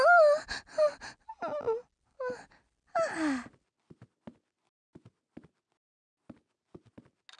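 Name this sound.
voice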